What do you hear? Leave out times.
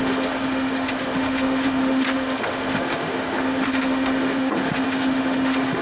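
Aluminium sheet being handled and worked, with scattered clicks and knocks over a steady low hum.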